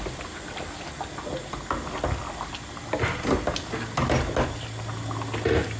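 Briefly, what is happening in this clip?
Wooden spoon stirring a simmering fish and gourd curry in a stainless steel pot: faint bubbling with scattered knocks and scrapes of the spoon against the pot.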